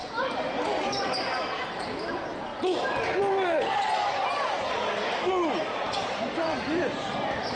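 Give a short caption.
Basketball game sounds in a large echoing gymnasium: a ball bouncing on the hardwood court, sneakers squeaking, and players and spectators calling out. It runs on without a break.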